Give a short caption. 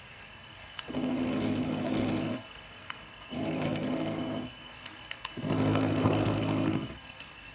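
Mini milling machine's end mill cutting into a steel block in four separate bursts, each a rough buzzing cut.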